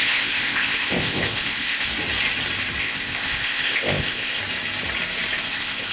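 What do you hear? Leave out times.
Hot oil sizzling and spattering in a frying pan as pumpkin-leaf-wrapped lentil-paste parcels (paturi) shallow-fry.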